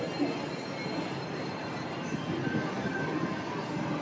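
Tomorrowland Transit Authority PeopleMover cars running along the elevated track overhead, a steady rolling rumble.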